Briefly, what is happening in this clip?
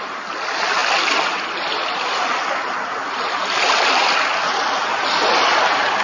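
Small waves lapping and washing on open water.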